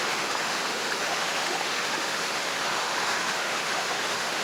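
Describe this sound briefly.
Creek water rushing steadily over rocks and ice.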